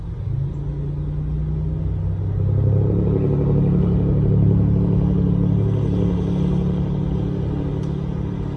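Motor vehicle passing by outside, a low rumble that builds a few seconds in and slowly fades.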